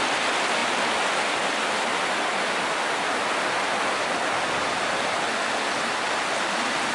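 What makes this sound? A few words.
ocean waves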